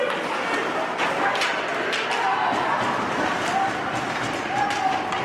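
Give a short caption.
Ice hockey play in an arena: sticks and puck clacking and knocking, skates on the ice, and voices calling out across the rink.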